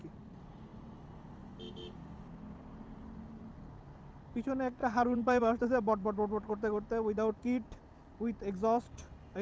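Steady low hum of a motorcycle riding in city traffic, with a short vehicle-horn toot about one and a half seconds in. From about halfway a voice talks over it.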